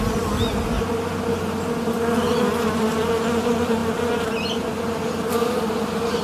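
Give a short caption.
Many honeybees flying at the hive entrances of a bee house, a steady, even buzzing hum.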